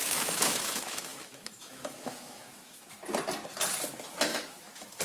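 Plastic baby push-walker toy clattering and rattling as it is gripped and pushed over a tile floor: a run of irregular clicks and scrapes, busiest at the start and again past the middle.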